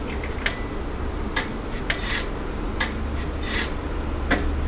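Scattered light clinks and knocks of a metal espresso portafilter and a glass shot glass being handled, about a dozen at uneven intervals, over a steady low hum.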